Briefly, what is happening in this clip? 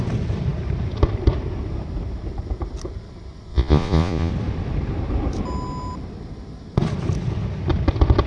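Aerial firework shells being launched and bursting.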